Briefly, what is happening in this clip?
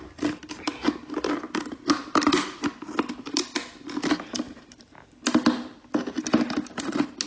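A plastic water bottle being cut and handled: a busy run of irregular clicks, crackles and snips, broken by a few short pauses.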